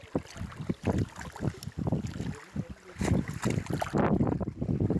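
Wind buffeting the phone's microphone in irregular gusts, with a stronger gust about four seconds in.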